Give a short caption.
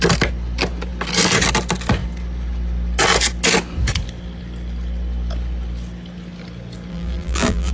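Frost inside a freezer being scratched and scraped by hand with long fingernails: rough, irregular scraping strokes in quick clusters with short pauses. Under them runs a steady low hum.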